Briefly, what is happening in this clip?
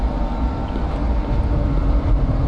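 Steady low outdoor background rumble with a faint steady hum.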